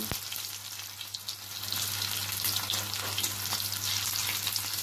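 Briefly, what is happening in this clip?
Oil sizzling under egg-dipped potato tikkis shallow-frying on an iron tawa, swelling and easing as they are turned. A few sharp taps of the spatula against the griddle sound as the patties are flipped.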